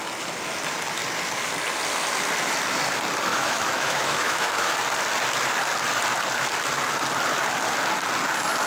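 Model train running along the layout's track, a steady whirring rattle of wheels on rail that grows gradually louder as the container wagons pass close by.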